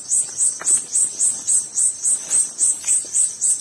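An insect chirping in an even rhythm, about four high-pitched pulses a second, with a few faint clicks beneath it.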